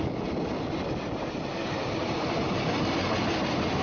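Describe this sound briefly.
JR Freight EF210 electric locomotive and a long train of container wagons passing close at speed: a loud, steady rolling rumble of steel wheels on rail with clickety-clack from the rail joints.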